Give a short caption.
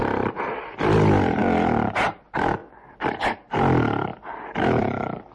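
Gorilla vocalizing: a run of loud roars and short grunts broken by brief gaps.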